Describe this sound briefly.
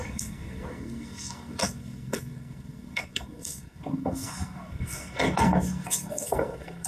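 Scattered clicks and knocks of a wooden plank being handled and set down on a metal drill press table.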